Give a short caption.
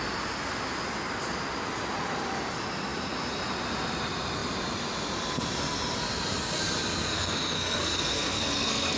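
ES2G Lastochka electric train pulling in and braking: its traction drive whines in several tones that fall in pitch together as it slows, over a rising rumble of the passing cars.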